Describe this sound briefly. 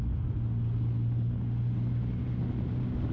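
Aprilia Tuono V4 motorcycle's V4 engine running at steady cruising revs with a low rumble of wind and road noise.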